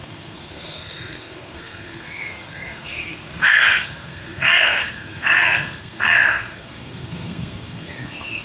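A bird giving four harsh calls, each just under half a second and about a second apart, in the middle, and one more at the very end, with faint high chirps of small birds around them.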